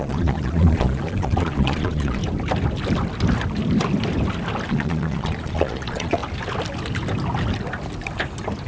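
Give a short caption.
Small fishing boat under way: a steady rumble of wind buffeting the microphone, with water splashing and slapping against the hull throughout.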